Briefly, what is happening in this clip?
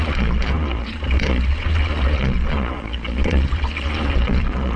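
Quadruple racing scull being rowed at race pace.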